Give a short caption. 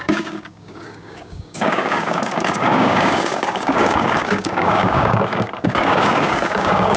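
Gravel poured from a bucket into a filter box.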